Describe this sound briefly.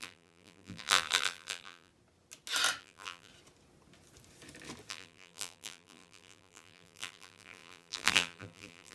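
Clear packing tape being pulled off the roll and torn, in about five short noisy bursts, with cardboard being handled and pressed between them.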